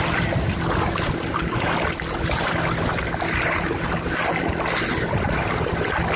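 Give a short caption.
People wading through shallow lake water.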